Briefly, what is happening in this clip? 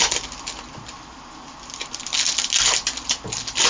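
Foil trading card packs of 2021 Skybox Metal Universe Champions being torn open and crinkled by hand, one after another.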